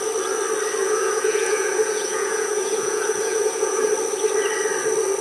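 Twin WAG-5 electric locomotives humming steadily as they approach. Short bird chirps and a thin, steady high insect drone sound over the hum.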